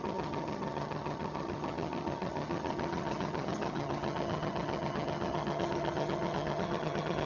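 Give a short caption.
CNY E960 computerized embroidery machine stitching a design: the needle runs at a steady fast rhythm over a constant motor whine.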